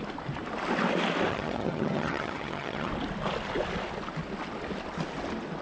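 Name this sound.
sea waves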